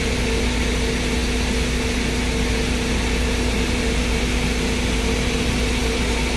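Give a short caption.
A steady mechanical hum.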